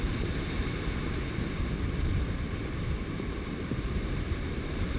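Airflow buffeting the microphone of a paraglider pilot's camera in flight: a steady low rumble of wind noise.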